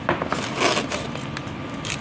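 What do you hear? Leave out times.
Handling noise of small hard-plastic parts and a cable being lifted out of a foam-lined hard case: a few separate sharp clicks and knocks.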